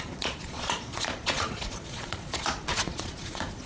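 A baralho cigano (Lenormand) card deck being shuffled by hand: quiet, short, irregular snaps of cards sliding and slapping against each other, a few per second.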